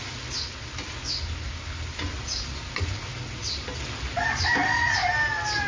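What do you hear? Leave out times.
A spatula stirring and tossing mung bean sprouts in a hot wok, with light frying.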